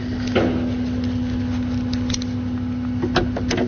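Steady idle of a truck engine, with a few sharp metallic clinks from the steel hook on the end of a tow truck's winch cable being handled. There is one clink about half a second in, another near the middle and a small cluster near the end.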